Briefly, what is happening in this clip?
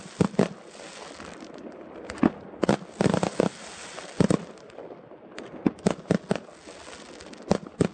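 Fireworks display.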